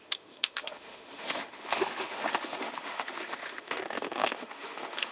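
A few sharp clicks as a folding knife is handled, then rustling and crackling of the nylon backpack's top pocket as hands stow the knife and work the pocket.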